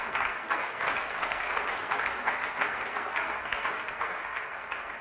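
Audience applauding, dying away gradually near the end.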